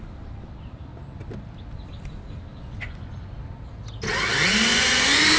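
Cordless drill with a 1/4-inch bit starting up about three and a half seconds in, its whine rising in pitch and settling to a steady speed as it drills a mounting hole.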